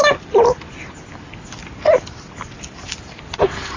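A few short high-pitched vocal sounds in a quiet room: a longer one that rises and falls right at the start, then single short ones about half a second, two seconds and three and a half seconds in.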